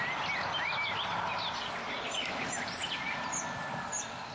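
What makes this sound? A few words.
songbird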